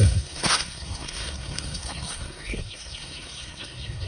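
Footsteps and rustling through tall dry grass, with a sharp knock and handling noise in the first second. A few faint, high chirps come near the end.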